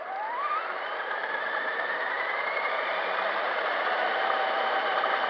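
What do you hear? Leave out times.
Electric RC truck's motor and gears whining, picked up by a camera riding on the truck as it drives over sand.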